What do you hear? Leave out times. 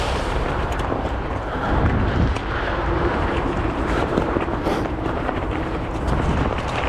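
Mountain bike ridden fast down a leaf-covered dirt trail: tyres rolling over leaves and earth, with scattered knocks and rattles from the bike over bumps. Steady wind rumble on the action camera's microphone.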